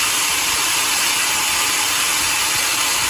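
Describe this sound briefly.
Vertical band sawmill running steadily, a constant hissing whir from the blade and machinery while the log has not yet reached the blade.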